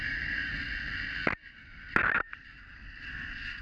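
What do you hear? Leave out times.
Zip-line trolley's pulley wheels running fast along the steel cable: a steady high whine over a low rumble.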